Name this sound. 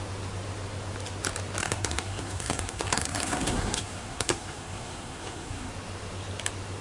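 rustling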